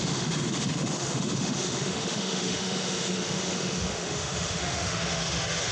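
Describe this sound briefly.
Jet engines of Airbus A320 airliners running steadily as they move on the runway.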